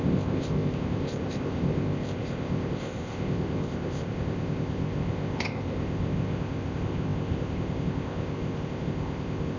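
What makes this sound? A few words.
machine drone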